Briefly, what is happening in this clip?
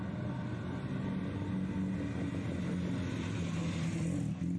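Engines of pre-war vintage cars running, their note rising and falling.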